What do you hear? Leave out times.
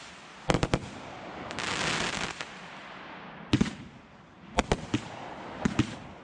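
Fireworks display.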